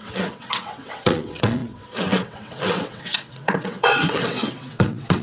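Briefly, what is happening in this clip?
Plastic water bottle being handled and pressed on a concrete floor, making irregular clicks, knocks and crinkles.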